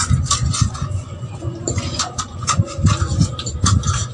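Close-up eating sounds: chewing of noodles and rice, with irregular clicks and clinks of a spoon and fork against the plate and glass bowl.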